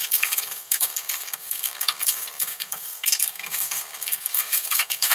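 Irregular light metallic clicks and taps of a hex key turning M5 screws through a plywood baseboard into T-nuts in an aluminium extrusion.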